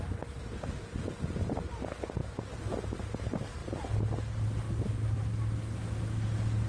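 Motor yacht under way: low engine drone with wind buffeting the microphone and water rushing along the hull. Scattered knocks in the first half, then a steady, louder low hum from about three and a half seconds in.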